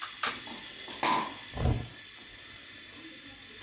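Gas stove burner being lit under a kadhai: a sharp click, then a noisy burst a little after a second in, and a low thud near two seconds as the gas catches.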